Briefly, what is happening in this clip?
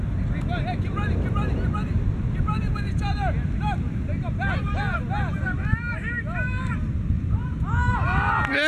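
Children shouting and calling to each other during a beach ball game, many short distant calls scattered throughout, over a steady rumble of wind buffeting the microphone.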